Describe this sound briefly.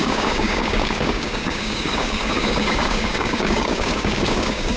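Mountain bike riding a rough, rocky dirt trail, heard from a camera on the bike or rider: a steady rumble of wind on the microphone and tyres on dirt, with a constant clatter of small rattles and knocks.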